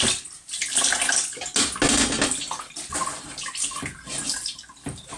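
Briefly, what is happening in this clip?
Water from a kitchen tap splashing over an oven's glass door panel as it is rinsed in the sink, with a few knocks of the glass against the sink.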